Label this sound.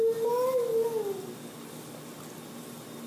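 toddler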